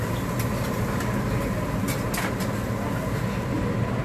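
Steady low rumble of a busy buffet's omelet station and dining room, with a few sharp clinks of utensils, twice in quick succession about halfway through.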